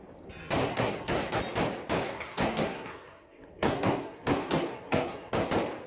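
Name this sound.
handgun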